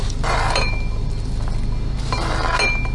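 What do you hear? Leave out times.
Chef's knife dicing onion on a plastic cutting board.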